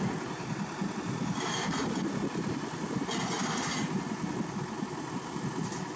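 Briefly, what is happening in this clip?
Kobelco SK200 hydraulic excavator's diesel engine running steadily, surging under load several times as the arm and bucket work. Several short, harsh bursts of higher-pitched noise come over it.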